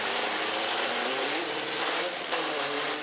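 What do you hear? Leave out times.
Engines of several demolition-derby mini pickup trucks revving hard at once, their pitches rising and falling again and again as they drive and ram into each other.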